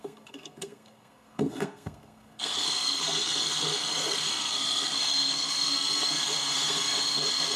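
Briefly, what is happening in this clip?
Makita cordless drill spinning the helix looper's threaded shaft: three short trigger pulls.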